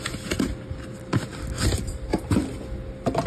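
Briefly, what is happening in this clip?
Hands handling plastic card cases and a cardboard box on a tabletop: irregular light clicks and taps.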